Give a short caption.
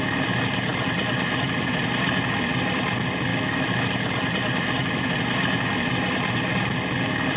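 Bizon Z056 combine harvester running steadily while cutting barley: its six-cylinder diesel engine and machinery give an even drone with steady tones, unchanged throughout.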